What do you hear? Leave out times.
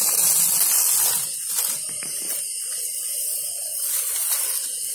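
Grass and dry stalks rustling and crackling as someone pushes through undergrowth.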